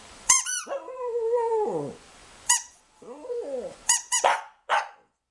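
Small shaggy dog 'singing': high short squealing yips, each followed by a drawn-out howl that slides down in pitch at its end, twice over, then a quick run of yips and two short rough barks before the sound cuts off suddenly.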